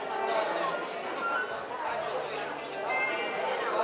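Many voices talking over one another in a large room: the steady chatter of a gathered group, with no single clear speaker.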